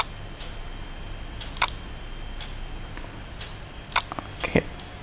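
A few isolated clicks from a computer keyboard and mouse, about four spread out, over a faint steady hum.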